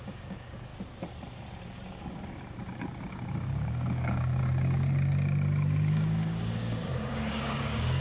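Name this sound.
vehicle engine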